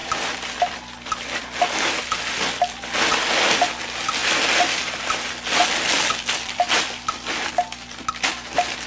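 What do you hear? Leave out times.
Clear plastic bags crinkling and crackling as solar garden stake lights wrapped in them are handled close to the microphone, in irregular bursts of rustle.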